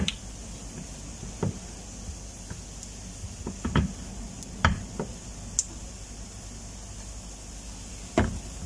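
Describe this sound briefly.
Scattered light knocks and clinks of cookware: a frying pan handled on a glass-ceramic hob, a spoon against a stainless steel mixing bowl, and a plastic spatula. The clicks come a few at a time, in small clusters, over a faint steady background.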